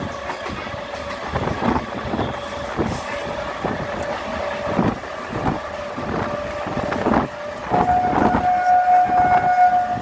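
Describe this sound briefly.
Passenger train coach running along the track, heard from an open window: a steady running rumble and whine with irregular clacks of the wheels over rail joints.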